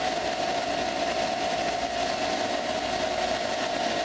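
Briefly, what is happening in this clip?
CNC lathe turning a steel mower axle under flood coolant: the spindle runs and the tool cuts steadily, with a strong steady whine over a hiss of coolant spray.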